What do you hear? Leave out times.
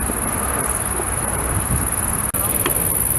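Insects in tall summer grass chirring in a steady, high-pitched buzz.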